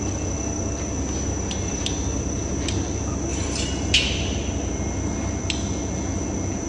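Hollow pipe welding machine's roller drive running: a steady low hum with a steady high-pitched whine over it, a few faint clicks, and one sharper click about three and a half seconds in.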